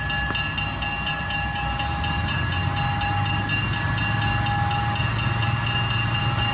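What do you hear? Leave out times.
Budd Rail Diesel Car approaching on its own diesel power, the engine rumble growing louder as it nears. A steady high whine runs throughout.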